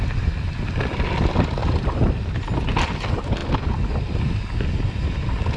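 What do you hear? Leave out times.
Mountain bike riding fast down a dirt forest trail: tyres rolling over earth and roots with steady clicks and rattles from the bike, under heavy wind buffeting on the microphone.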